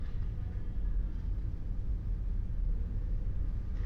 Berlin Bürknerstr., backyard window - Hinterhof / backyard ambience
19:36 Berlin Bürknerstr., backyard window
(remote microphone: AOM5024HDR | RasPi Zero /w IQAudio Zero | 4G modem
Berlin, Germany, 24 October 2021, 19:36